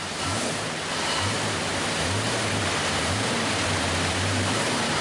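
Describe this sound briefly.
347 cubic-inch stroker small-block Ford V8 running on an engine dyno.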